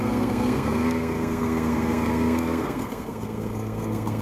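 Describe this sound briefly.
40 hp Johnson outboard motor running with the boat under way.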